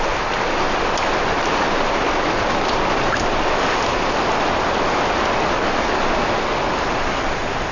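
Swollen, fast-flowing river rushing past the bank as a steady, even roar of water.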